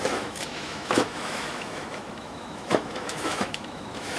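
Cardboard model-kit box being handled and turned on a turntable: a few scattered soft knocks and scuffs, with a short cluster of them near the end.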